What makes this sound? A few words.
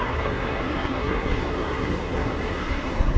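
aircraft engine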